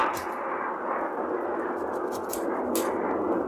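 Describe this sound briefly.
Close-up handling noise of a jackfruit being turned and cut with a knife on a granite counter: steady rough scraping with a few sharp knocks.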